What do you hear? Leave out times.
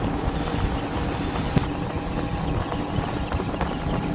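Motorcycle engine running steadily at cruising speed, mixed with road and wind noise.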